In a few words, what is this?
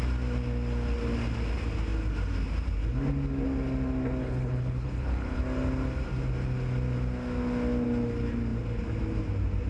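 race car engine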